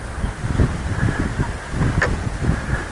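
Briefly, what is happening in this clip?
Gusty wind buffeting the microphone: faint, uneven low rumbles that rise and fall.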